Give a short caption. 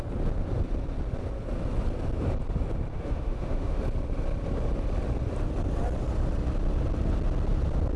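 Wind blast on the microphone of a moving motorcycle: a loud, steady low rumble, with the motorcycle's running and road noise faintly beneath it.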